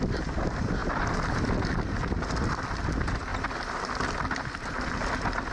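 Wind buffeting the microphone on a mountain bike ridden down a trail, with tyre noise and a constant clatter of small knocks and rattles from the bike over rough ground.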